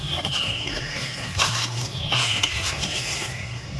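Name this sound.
animal call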